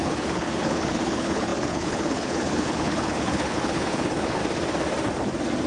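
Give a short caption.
Alluvial gold washing plant at work: a steady rush of water and slurry over the equipment mixed with the low hum of running machinery.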